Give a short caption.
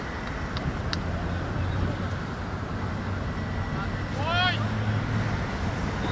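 Wind rumbling on the microphone, with faint distant voices of players.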